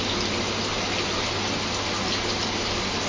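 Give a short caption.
Masala-coated prawns shallow-frying in hot oil on a flat tawa: a steady sizzle with an occasional small pop.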